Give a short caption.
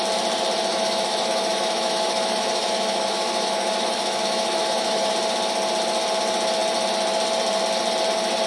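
Film projector running: a steady mechanical whirr and clatter with a constant hum, the sound of a silent home movie being transferred by projecting it.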